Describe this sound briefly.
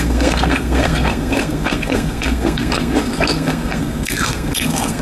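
Crisp crunching as breadcrumb-coated fried king prawns are bitten and chewed, a steady run of small crunches with a few louder bites along the way.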